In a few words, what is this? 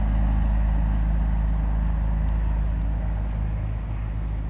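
engine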